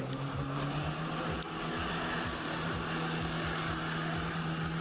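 Personal watercraft (jet ski) engine running steadily at high throttle, its pitch stepping up slightly about half a second in and then holding, as it pumps water to a flyboard rider.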